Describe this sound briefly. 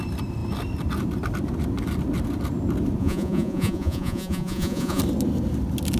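Scraping and small clicks from hands working repair material against a car body, over a steady low rumble.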